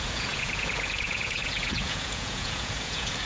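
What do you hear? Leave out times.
Outdoor ambience.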